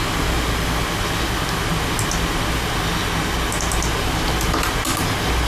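A few light clicks of a computer mouse and keyboard, the sharpest about five seconds in, over a steady low hum.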